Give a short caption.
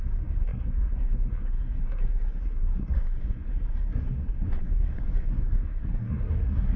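Car driving along at speed: a steady low rumble of road, tyre and engine noise.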